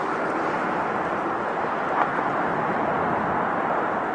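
Boeing 747-8F freighter's four GEnx-2B turbofan engines heard from the ground as steady, even jet noise while the aircraft climbs out after takeoff.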